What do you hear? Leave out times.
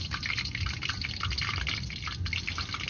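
Cireng (tapioca fritters) frying in oil in a wok: a steady sizzle made of many small crackling pops.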